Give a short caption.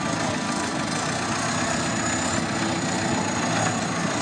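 Engine of a 4x4 off-road trial buggy running under load as it crawls over boulders, with a thin high whine above it.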